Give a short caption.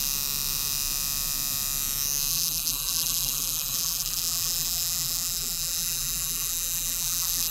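Electric coil tattoo machine buzzing steadily as its needle outlines a tattoo on skin.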